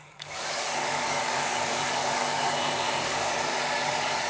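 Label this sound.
hair dryer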